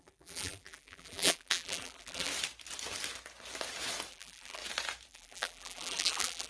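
Clear plastic packing wrap crinkling and rustling as it is pulled open and unwrapped from bottles by hand, with the rustle of a cardboard parcel box being opened.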